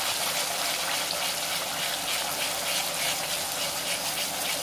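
Raw onion-and-coriander paste sizzling steadily in hot oil in a steel kadhai as its moisture cooks off, stirred with a steel spoon.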